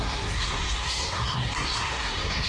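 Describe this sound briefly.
Many caged songbirds chirping and calling at once, a dense overlapping chorus of short high notes and quick whistled glides, over a low steady rumble.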